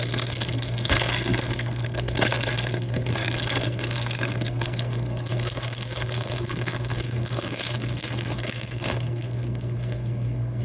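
Clear plastic cellophane wrapper being torn and peeled off a stack of trading cards by gloved hands, crinkling and crackling, loudest in the middle stretch and dying down near the end.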